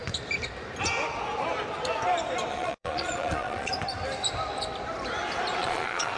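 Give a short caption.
A basketball dribbling on the court amid the steady murmur of an arena crowd during live play.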